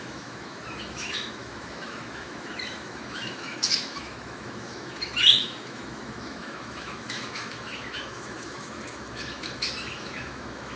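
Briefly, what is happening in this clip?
Parakeet chicks calling in short, scattered chirps and squawks.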